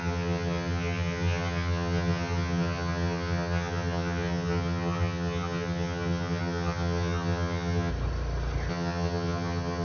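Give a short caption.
Steady low rumble of wind buffeting the microphone.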